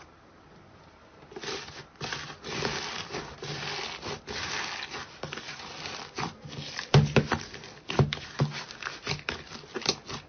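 Iceberg slime with a hardened crust and foam beads being broken up and kneaded by hand: irregular crinkling and tearing of the crust and beads, with sharp crisp crackles coming thick and fast in the last few seconds.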